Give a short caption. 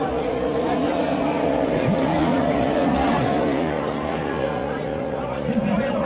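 Racing powerboat engines running flat out, a steady drone of several held tones that bend slightly in pitch, with people chattering close by.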